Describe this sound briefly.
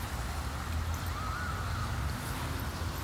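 Steady low rumble of city traffic.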